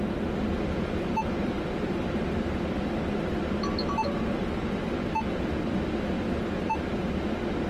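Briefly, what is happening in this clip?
Four short touchscreen beeps from an Android car head unit as its screen is tapped, over the steady hum of the Volkswagen idling at about 750 rpm.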